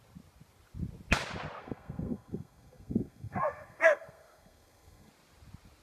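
A single sharp distant gunshot about one and a half seconds in, with an echo trailing away, then a dog barks twice in quick succession near the middle.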